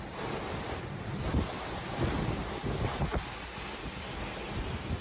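Heavy rain pouring down steadily, with wind rushing across the microphone; a few low thumps come about one and a half seconds in and twice just after three seconds.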